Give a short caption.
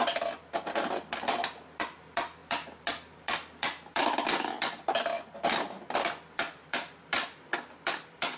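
Plastic toy hammer banging on a plastic pound-a-ball toy.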